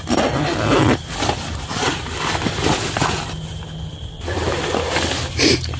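Nylon bivy bag and sleeping bag rustling in several bursts as a person shifts inside them and pulls the hood over his head.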